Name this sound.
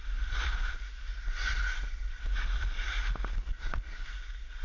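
skis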